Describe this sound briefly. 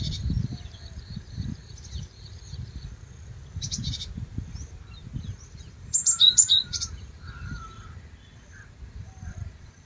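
Birds chirping and calling on and off.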